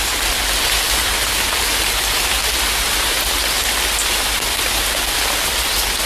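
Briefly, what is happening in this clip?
Steady rain falling on leaves, with scattered ticks of single drops.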